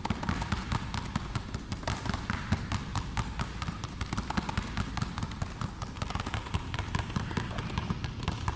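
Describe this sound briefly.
Two basketballs dribbled fast and low on a hardwood gym floor, one in each hand, in a dense, rhythmic run of bounces.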